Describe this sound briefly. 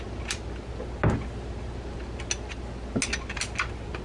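A steel box-end wrench clicking and clinking against the handle nut and handle of a small lever drag fishing reel as the nut is tightened.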